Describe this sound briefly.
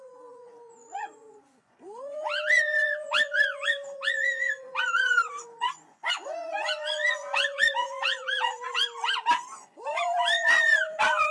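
Several miniature schnauzers howling in chorus.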